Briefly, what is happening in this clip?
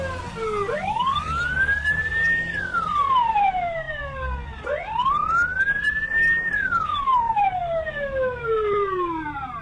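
Police siren wailing.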